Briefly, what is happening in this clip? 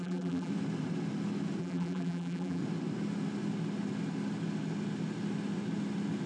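Steady low mechanical hum with an even level throughout.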